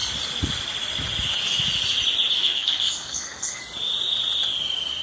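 A steady high insect trill with a fine rapid pulse. It breaks off for about a second past the middle, then resumes a little lower. A few low thumps come in the first two seconds.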